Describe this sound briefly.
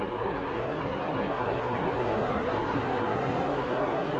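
Mountain stream cascading over boulders below a small waterfall: a steady rush of white water.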